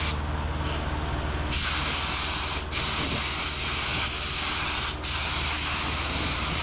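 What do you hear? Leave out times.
Paint spray gun spraying sealer.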